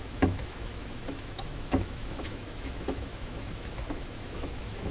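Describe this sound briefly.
Scattered light clicks and ticks from the tonearm counterweight of a Dual CS 607 turntable being turned by hand while the arm is balanced.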